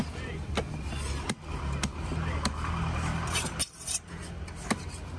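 A heavy cleaver chopping through grouper steak, skin and bone into a wooden log chopping block: a series of sharp knocks, roughly one every half second to a second, over a steady low hum.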